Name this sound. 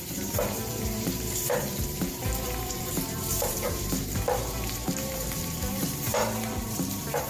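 frying pan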